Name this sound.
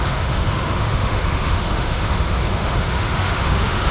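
traffic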